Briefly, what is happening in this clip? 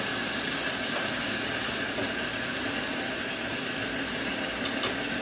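Ground pork and eggplant sizzling in a stainless steel pot over a gas burner while being stirred with a spatula, which scrapes and knocks against the pot now and then.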